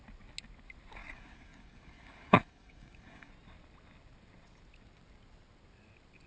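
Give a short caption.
Water splashing at the side of a kayak as a hooked redfish is hand-lined to the hull and grabbed by hand, with scattered sharp knocks.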